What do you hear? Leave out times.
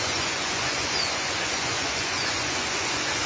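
Steady rush of a river flowing, an even hiss that doesn't change, with a few faint high bird chirps over it.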